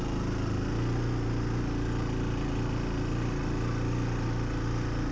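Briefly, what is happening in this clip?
Small engine of an off-road vehicle running continuously while being ridden, its engine speed rising and falling a little.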